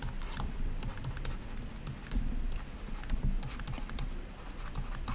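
Stylus tapping and scratching on a tablet screen during handwriting: a string of quick, irregular clicks, with a short hiss near the end.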